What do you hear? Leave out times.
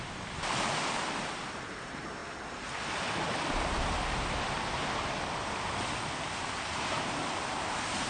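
Sea waves washing on a shore.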